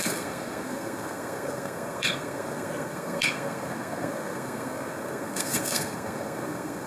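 Two sharp clicks about a second apart, with faint scratchy rustling near the start and again near the end: a gloved hand handling the photodiodes on the amplifier board.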